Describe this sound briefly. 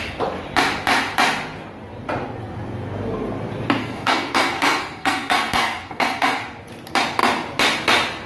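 Hammer tapping on the aluminium crankcase of a Bajaj cargo motocarro engine during assembly.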